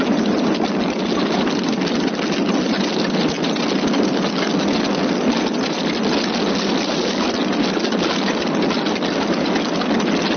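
Magni M16 gyrocopter's engine idling through a simulated engine-failure glide and landing, under a steady rush of airstream noise in the open cockpit.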